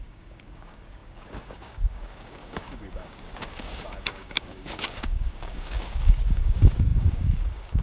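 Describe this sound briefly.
Footsteps and dry sorghum and corn stalks brushing and crackling against a person pushing through a field. It comes in stretches, with bursts of low rumble on the microphone and a few sharp snaps.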